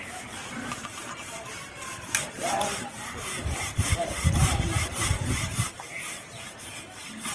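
Wooden rolling pin rolling out a round of dough on a floured stone board: repeated back-and-forth rubbing strokes, heavier for about a second near the middle.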